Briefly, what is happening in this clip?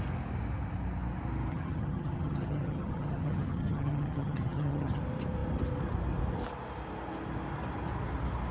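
Steady low rumble of an idling truck engine, with a few faint clicks over it.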